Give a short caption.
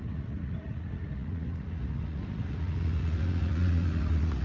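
A motor vehicle's engine running close by with a steady low hum.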